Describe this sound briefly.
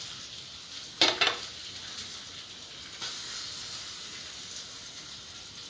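Sardine and coconut curry simmering in an open pan, with a steady bubbling sizzle. Two short clatters cut through it.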